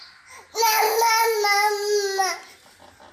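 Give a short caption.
A baby babbling.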